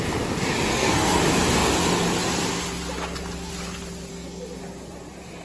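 Sea surf breaking and washing through the shallows, loudest about one and a half seconds in, then fading away toward the end. A faint steady low hum runs underneath.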